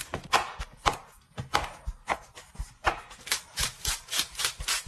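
Close-up sounds of raw chicken being handled and prepared: a quick, irregular run of sharp knocks and crinkles, several a second, coming faster about three seconds in.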